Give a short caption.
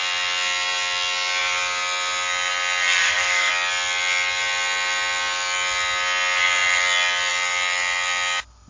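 Cordless hair clippers buzzing steadily while cutting short hair over the ear with a number-two guard.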